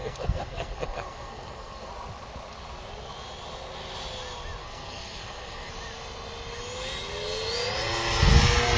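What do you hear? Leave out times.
Engine of a radio-controlled Pitts Model 12 biplane in flight.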